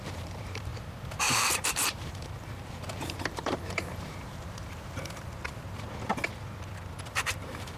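Electrical wires and a metal junction box being handled, with a loud scraping burst about one and a half seconds in and a few scattered clicks and taps after it.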